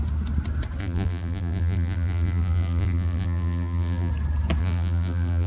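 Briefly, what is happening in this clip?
Feral pigeons cooing in short low calls as they crowd in to be hand-fed, with a few sharp clicks and wing flaps. A slow rising and falling tone repeats in the background over a steady low hum.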